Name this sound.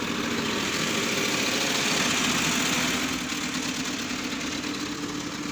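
backhoe engine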